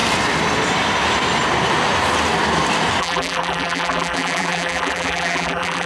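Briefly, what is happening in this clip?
Two BKV articulated trams rolling past close by, with wheels running on the rails and a high wheel squeal.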